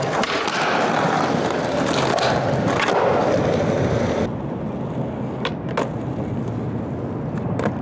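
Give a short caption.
Skateboard wheels rolling on concrete, with sharp clacks of the board popping and landing several times across a few cut-together clips.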